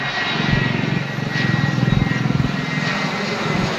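Airplane flying low overhead, its engines making a steady rumble.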